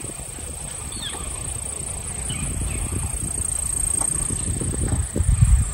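Insects trilling steadily in a high, evenly pulsing buzz, with a couple of faint bird chirps in the first half and low wind rumble on the microphone that grows stronger near the end.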